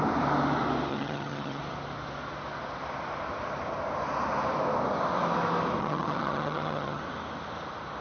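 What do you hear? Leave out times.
Vehicle noise.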